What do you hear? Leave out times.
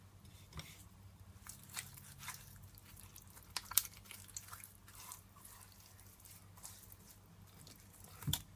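Hands rubbing seasoning paste into whole raw tilapia in a glass bowl: faint wet squishing and small scattered clicks over a low hum, with a couple of sharper knocks.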